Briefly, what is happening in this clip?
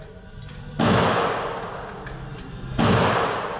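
Sig Sauer 522 SWAT .22 LR semi-automatic rifle fired slowly, one shot at a time.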